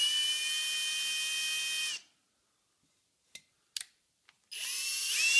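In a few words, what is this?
cordless drill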